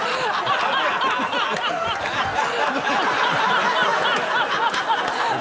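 A studio audience laughing: many voices at once, steady throughout.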